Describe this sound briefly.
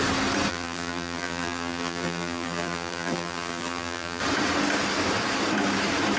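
Radio-controlled model construction machines working: steady mechanical running noise with scattered clicks and knocks.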